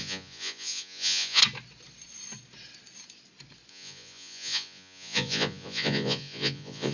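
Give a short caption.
Irregular metallic clinks, taps and scrapes of hands and parts at the timing end of a Renault 1.5 dCi diesel engine as the coolant pump is worked loose and taken out.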